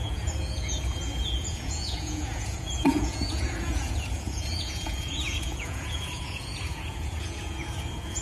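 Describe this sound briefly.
Outdoor ambience of birds calling, many short high calls scattered throughout, over a steady low rumble.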